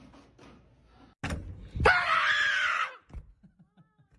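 A sudden loud thump, then a woman screams in fright for about a second.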